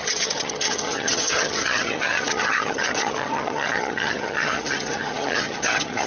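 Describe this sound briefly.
Two English springer spaniels panting hard while tugging at a frisbee, with scattered clicks and scrapes.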